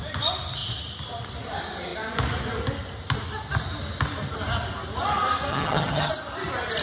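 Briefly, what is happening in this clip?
Basketball game on a hardwood gym court.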